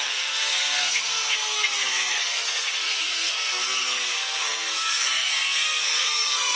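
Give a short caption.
Angle grinder with a cut-off wheel cutting through corrugated metal roofing: a loud, steady whine over a hiss of wheel on metal, its pitch sagging and recovering several times as the wheel bears down on the panel.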